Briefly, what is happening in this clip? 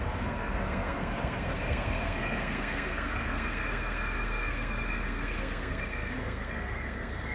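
Siemens Desiro Classic diesel railcar rolling slowly past at close range: its diesel engines run with a steady low rumble and a thin high whine.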